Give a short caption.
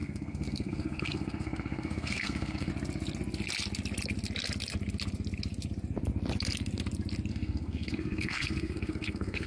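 Wet squelches, drips and splats of mud and water as hands scoop through pond mud and drop fish into a bucket, with a handful of sharper wet smacks scattered through.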